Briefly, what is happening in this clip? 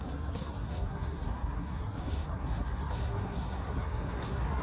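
A hand brushing and smoothing a fabric car-seat cover.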